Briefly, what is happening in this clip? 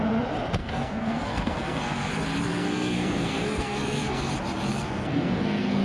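Drift cars sliding through the course: several engines revving up and down over tyre squeal, loud and unbroken.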